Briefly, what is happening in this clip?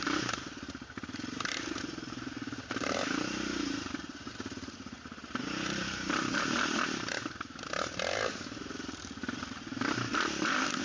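Quad (ATV) engine running under changing throttle, its pitch and loudness rising and falling, with frequent rattles and knocks as it drives over rough ground.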